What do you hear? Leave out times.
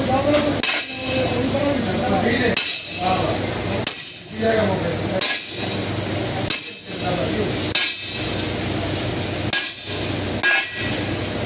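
Heavy steel bar rammed down again and again onto a sleeve driver, driving a cylinder sleeve into an engine block's bore.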